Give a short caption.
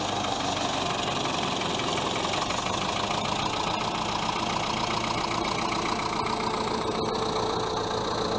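Allis-Chalmers HD6 crawler dozer's diesel engine running steadily at a low, even speed.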